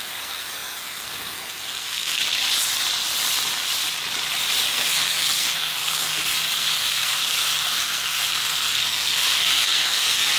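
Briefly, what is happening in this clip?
Chicken quarters sizzling in beer and fat in a hot cast-iron skillet.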